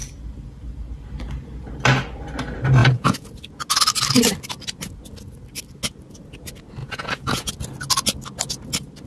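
A metal spoon scraping and clicking against a snail shell and a ceramic plate as chopped, seasoned snail meat is scooped up and pressed into the shell. Irregular short scrapes and taps, louder from about one and a half to four and a half seconds in, with a run of small clicks near the end.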